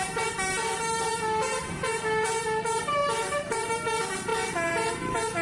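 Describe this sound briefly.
Multi-tone bus air horn (a 'telolet' horn) playing a tune of held notes that step up and down in pitch, over a low engine rumble.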